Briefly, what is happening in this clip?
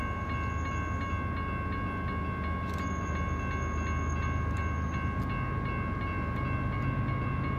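Air horn of an approaching BNSF diesel freight locomotive sounding the grade-crossing signal.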